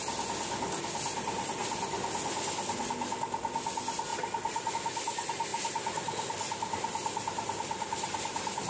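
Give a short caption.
Workshop machinery running steadily, a strong hum with a fast, even pulse.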